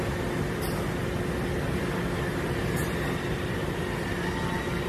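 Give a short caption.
Robotic CNC trim router running, its spindle bit cutting a composite part.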